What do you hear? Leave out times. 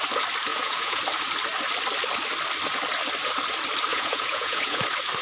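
Shallow rocky stream running and trickling over stones, a steady rush of water.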